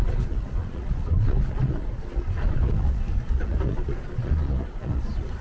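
Motorboat under way: an uneven low rumble of the running boat and water against the hull, with gusty wind buffeting.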